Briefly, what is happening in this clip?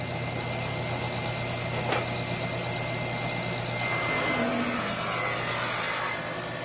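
Table saw running and cutting through a wooden frame blank fed along the fence, a shallow stair-step cut with the blade at about 5/16 inch.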